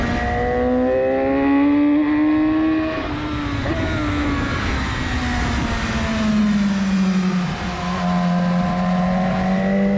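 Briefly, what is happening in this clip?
A 2019 BMW S1000RR's inline-four engine with an Akrapovic exhaust, heard onboard at track speed: its pitch climbs hard under acceleration several times and slides down as the bike slows for corners.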